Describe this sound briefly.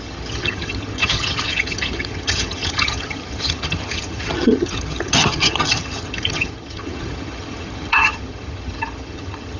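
Utensils stirring a bowl of cold broth with slushy ice and acorn jelly: the liquid sloshes and trickles, with scattered scrapes and clicks against the bowl.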